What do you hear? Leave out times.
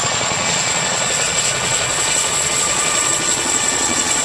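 Boeing CH-47 Chinook tandem-rotor helicopter flying low with a slung load: a steady rapid beat of the rotor blades with a high steady turbine whine.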